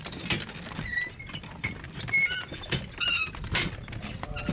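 Hooves of a two-horse team pulling a cart along a dirt track: an uneven run of clopping knocks, with a few short high chirps over it.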